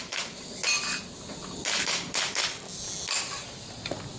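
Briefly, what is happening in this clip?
Airsoft pistol firing through a shooting stage.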